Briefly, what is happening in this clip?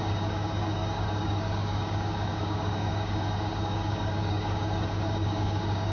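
Bendix front-loading washing machine on its final spin at about 1000 rpm with an unbalanced load: a steady motor whine over a low hum and a fast low pulsing from the drum.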